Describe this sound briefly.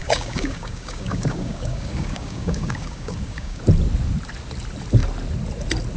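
Wind buffeting the microphone over open water, a steady low rumble, with a few scattered sharp knocks while a fish is fought and landed beside a kayak.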